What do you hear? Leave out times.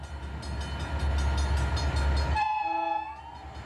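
Santa Fe diesel locomotive's air horn blown in three long blasts over a deep engine rumble, with a thinner, bending tone in the short gaps between the blasts.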